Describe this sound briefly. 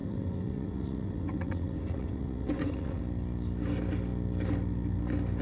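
Female northern flicker shifting about in a wooden nest box.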